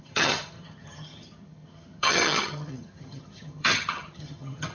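Kitchenware clattering as dishes, pots and utensils are handled and set down on a counter: three loud, sharp knocks a second or two apart, the middle one a longer clatter, and a fainter knock near the end.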